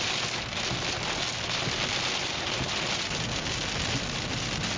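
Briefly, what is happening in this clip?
Heavy thunderstorm rain pelting a moving car's windshield and roof, with road noise underneath.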